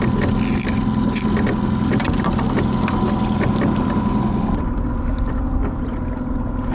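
Boat motor running steadily, with a sharp knock about two seconds in; the motor sound eases a little about four and a half seconds in.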